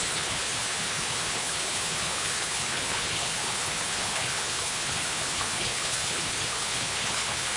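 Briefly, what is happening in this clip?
Heavy rain falling steadily, an even hiss with the odd sharper drop tick.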